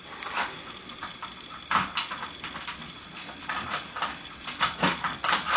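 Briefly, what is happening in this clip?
Dog working a Nina Ottosson plastic treat puzzle: hard plastic cones and the plastic board clatter and knock on a wooden floor in irregular clusters as the dog noses, paws and shoves them. A faint steady high tone runs underneath.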